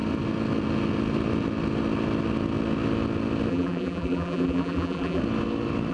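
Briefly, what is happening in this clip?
Yamaha WR450F dirt bike's single-cylinder four-stroke engine running at a steady cruising speed on the highway, holding an even pitch throughout, with wind and road rush on the helmet microphone.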